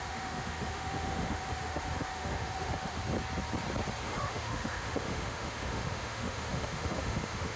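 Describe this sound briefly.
Outrigger boat's engine running steadily under way: a loud, continuous low drone under a rushing haze.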